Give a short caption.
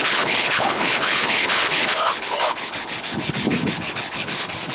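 Sandpaper held by hand scrubbing the rusty steel blade of an old Disston handsaw in rapid, even back-and-forth strokes, taking the rust off the blade.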